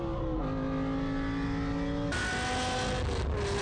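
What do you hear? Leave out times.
A high-revving car engine accelerating hard at highway speed.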